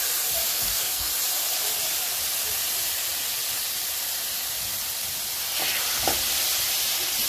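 Chicken cutlets sizzling in melted butter in a grill pan: a steady hiss of frying, with a brief tap about six seconds in.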